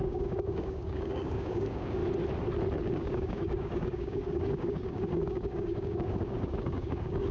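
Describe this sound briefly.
Waszp foiling dinghy under way.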